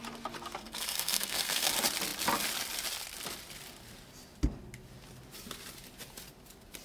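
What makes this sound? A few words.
water tap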